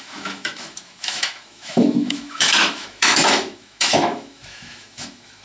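A run of about five sharp knocks and clatters as the removed sliding-door track is handled and set down, with a few light ticks before them.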